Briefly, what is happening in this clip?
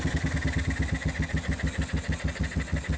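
BMW R25/3's single-cylinder four-stroke engine idling with an even exhaust beat.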